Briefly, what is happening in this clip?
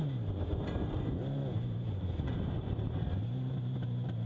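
Legend race car's Yamaha four-cylinder motorcycle engine, heard from inside the cockpit, pulling the car up to speed.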